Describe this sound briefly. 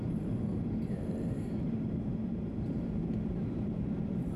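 Airliner cabin noise: the steady, loud drone of the jet engines and rushing air, with a constant low hum underneath.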